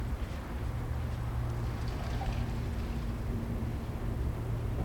berlin wall of sound-britzerzweigkanal. j.dickens 020909
Berlin, Germany